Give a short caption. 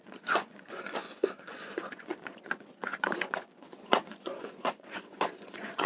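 Close-up mouth sounds of a person chewing spicy fried rice topped with raw bird's eye chillies: many small, irregular wet clicks and crunches throughout.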